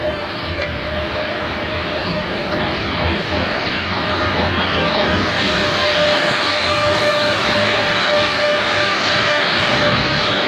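Electric freight locomotive (Orlen KolTrans E 483, a Bombardier TRAXX) passing, followed by a long train of tank wagons rolling by, the wheels running on the rails with a steady rushing noise that grows louder. A steady whine runs through the first part and fades out about eight and a half seconds in.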